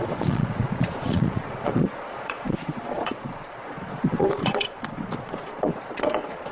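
A gloved hand brushing sawdust off a sawn log surface, followed by footsteps and a few sharp knocks and clicks.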